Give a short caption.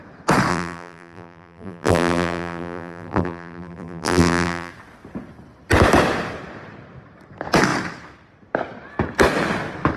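Consumer aerial firework cake firing shot after shot.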